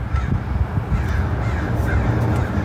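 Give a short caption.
Crows cawing repeatedly.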